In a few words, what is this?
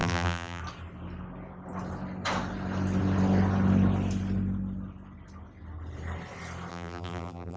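vehicle engine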